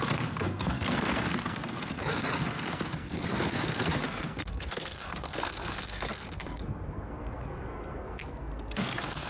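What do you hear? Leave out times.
Thin river ice crackling and clinking as it is handled.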